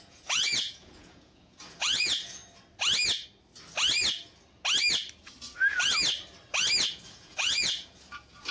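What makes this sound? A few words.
parakeet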